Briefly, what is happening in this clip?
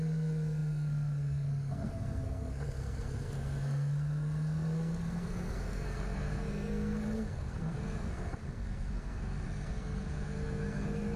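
Kawasaki Versys-X 300's parallel-twin engine running on the move, its pitch dropping and climbing again several times, over steady wind and road rush.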